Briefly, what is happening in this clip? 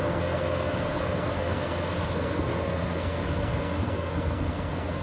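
Kubota DC-105X rice combine harvester running under load as it cuts and threshes standing rice.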